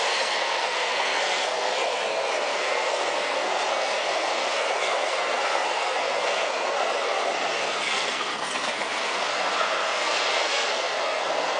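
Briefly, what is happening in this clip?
Long freight train passing close at speed.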